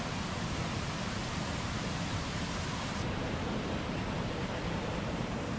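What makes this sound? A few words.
waterfall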